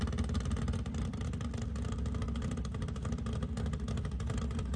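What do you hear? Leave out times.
The small-block Chevy V8 of an 87 GMC Jimmy running at low speed with a fast, even pulse while the truck is driven up onto a car trailer.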